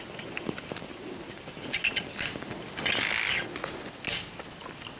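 Frog lure worked across still water: faint ticks and small surface plops, a short splashy rush about three seconds in, and a sharp knock a little after four seconds, likely against the boat.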